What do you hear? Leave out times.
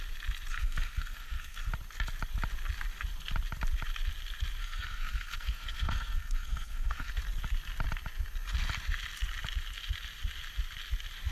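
A 1990 Peugeot Hurricane rigid mountain bike riding fast over a dirt trail: steady wind rumble on the microphone and tyre noise on loose dirt, with a few sharp knocks and rattles as the unsuspended bike hits bumps.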